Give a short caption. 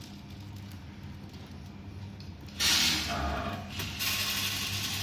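Continuous band sealer running with a steady low hum.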